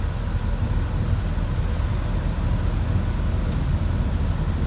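Train running along the track, heard from inside the driver's cab: a steady low rumble with a faint, even hum above it.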